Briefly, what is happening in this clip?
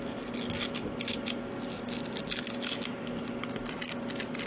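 Clear laser-printer transparency film crackling with quick ticks as it is slowly peeled off a copper-clad circuit board after toner transfer, the toner traces left on the copper.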